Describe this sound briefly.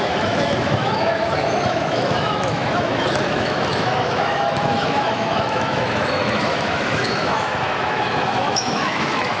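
Basketball game sounds in a gym: a ball dribbling on the hardwood court and players and onlookers calling out, all echoing in the hall.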